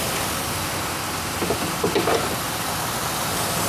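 A few light clicks and knocks from the coolant machine's green service hose coupling being unplugged, about two seconds in, over a low steady shop background.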